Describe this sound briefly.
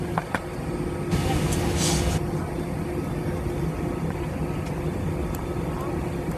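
Cabin noise inside an Airbus A320 taxiing: a steady engine hum over a low rumble.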